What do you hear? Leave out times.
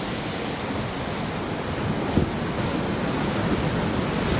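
Ocean surf breaking and washing over layered limestone rocks: a steady rushing sound that swells now and then as larger waves come in.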